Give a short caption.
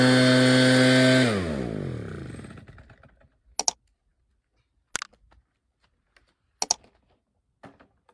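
Echo PB-8010 backpack blower's two-stroke engine running steadily.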